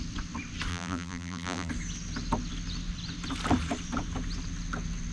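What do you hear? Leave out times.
Steady hum of a boat motor with a thin high whine.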